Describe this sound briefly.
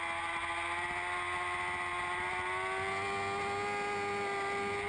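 Honda CBR1000RR's inline-four engine through a full Akrapovic exhaust, heard from a camera mounted on the bike at track speed.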